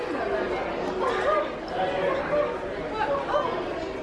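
Indistinct background chatter of several people talking in a shop, with no single clear voice.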